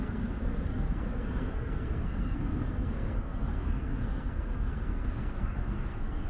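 Steady low rumble of distant road traffic, with a few faint high chirps.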